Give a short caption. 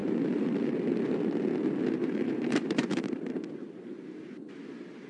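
Antares rocket exploding just after liftoff: a steady deep rumble.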